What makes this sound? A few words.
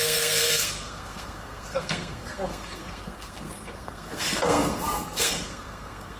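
engine cranking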